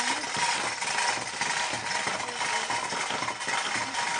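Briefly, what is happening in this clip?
A machine running loudly and steadily with a fast, continuous rattle.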